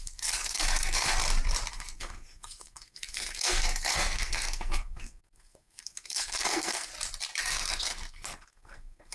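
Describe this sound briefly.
Foil trading-card packs (2020 Panini Donruss Optic football) being torn open and their wrappers crinkled, one pack after another.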